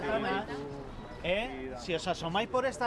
Pacífico, Madrid, Madrid, Spain - Pacífico Puente Abierto - Transecto - 10 - Calle Cocheras. Hablando con Alejandro de radios y de fútbol
Pacífico Puente Abierto - Calle Cocheras. Hablando con Alejandro de radios y de fútbol